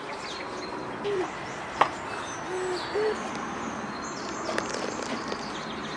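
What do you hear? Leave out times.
Hands working flour and dough in a large earthenware bowl and setting plates down on a wooden table: scattered light taps and knocks over a steady outdoor background hiss.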